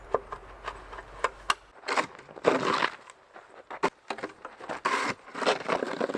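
A few separate clicks of a ratchet strap being cranked tight around a tree. Then, from about one and a half seconds in, repeated scraping strokes as snow is cleared off the ground with a long-handled tool.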